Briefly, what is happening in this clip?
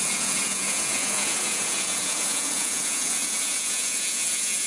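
A short test-tone beep.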